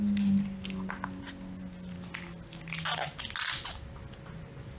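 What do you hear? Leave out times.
Rolled paper tubes and sticky tape being handled.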